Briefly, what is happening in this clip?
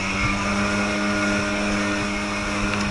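Kawasaki JetMate jet boat's two-stroke engine running at steady high revs under way, with water spray hissing along the hull.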